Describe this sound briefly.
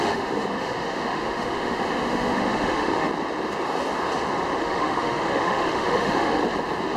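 Steady rushing noise of a moving jeepney ride: engine and road noise mixed with wind on the microphone, with no breaks.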